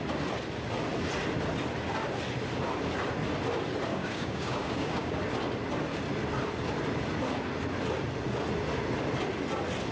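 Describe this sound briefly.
Freight train's hopper wagons rolling past close by, their wheels rumbling and clicking on the rails in a steady clickety-clack.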